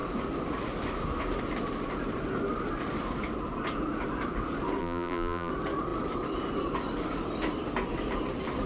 workum, het zool: marina, berth h - the city, the country & me: marina, aboard a sailing yacht
stormy night (force 7-8), short after midnight, the wind is flapping the tarp
the city, the country & me: july 21, 2008